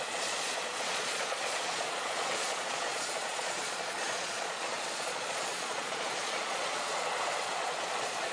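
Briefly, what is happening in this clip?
Open-top freight wagons of a long freight train rolling past close by: a steady, loud rumble and rush of steel wheels on rails, with the clack of wheels over rail joints.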